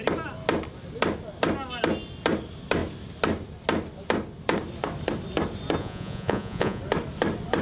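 Sharp, even knocks, about two a second, as a beef bone is struck over and over with a knife to beat the marrow out of it onto a metal pulao tray.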